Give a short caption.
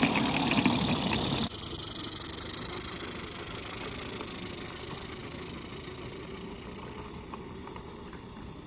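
A small live steam garden-railway locomotive running with its train, hissing steam, with a light rattle of the wagons on the track.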